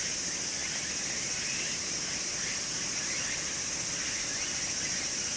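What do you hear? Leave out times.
Steady, high-pitched chorus of insects, unbroken throughout.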